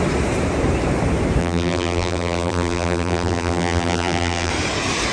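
Sea surf breaking against a rocky shore, heard as a steady low rush without pause.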